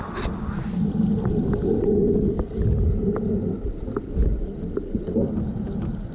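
Muffled underwater sound from a camera held below the surface of a stream pool: a steady low rumble of moving water with scattered small clicks and ticks.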